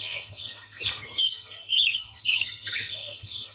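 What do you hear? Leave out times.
A chorus of many songbirds calling and singing at once: dense, overlapping, high-pitched chirps and short trills without a break.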